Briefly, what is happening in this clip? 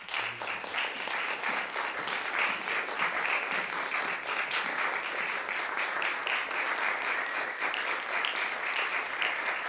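Audience applauding.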